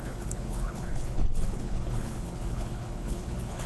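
A paintbrush stirring and dabbing acrylic paint on a plastic-covered palette, a faint scratchy rustle with a louder swell about one and a half seconds in, over a steady low hum.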